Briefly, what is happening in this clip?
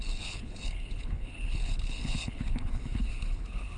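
Big-game fishing reel working on a hooked marlin: short spurts of hiss from the reel and line.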